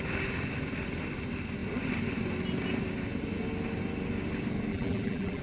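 Steady engine and road noise of a moving vehicle, with no crash or impact.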